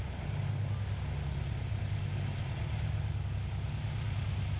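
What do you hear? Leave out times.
Four Wright R-3350 radial engines of a Boeing B-29 Superfortress running at taxi power as the bomber rolls along the taxiway: a loud, steady, throbbing low drone.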